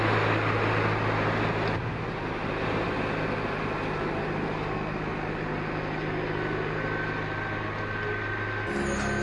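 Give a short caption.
Snow groomer's engine running steadily with a constant low hum, its tracks and rear tiller churning snow.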